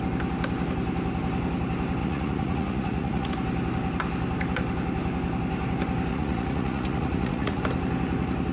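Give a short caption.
A small engine running steadily.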